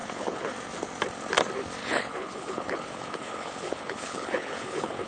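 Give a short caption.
Handling and walking noise from someone carrying a camera outdoors: scattered light clicks and knocks over a steady background hiss.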